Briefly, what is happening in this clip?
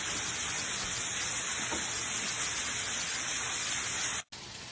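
Hailstorm: hailstones pelting down and striking the ground and surfaces, a dense patter thick with sharp ticks.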